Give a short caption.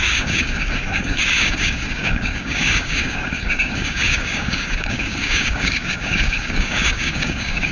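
Walking noise picked up by a camera carried along a trail: a steady rushing with irregular scuffs, rustles and knocks from the footsteps and the jostling camera.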